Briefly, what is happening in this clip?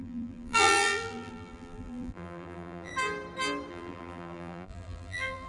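Diesel locomotive horns sounding a series of separate blasts from several trains, cut one after another.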